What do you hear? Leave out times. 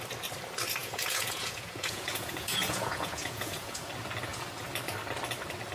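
Food simmering in a steaming pan on a portable gas stove, with light clicks and taps of utensils and dishes now and then.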